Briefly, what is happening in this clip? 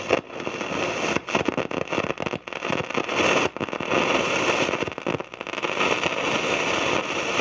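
A 1960s GE hybrid tube-and-transistor AM/FM table radio giving out steady static through its speakers, with frequent crackles and pops and hardly any station coming through: the set is faulty and barely receiving.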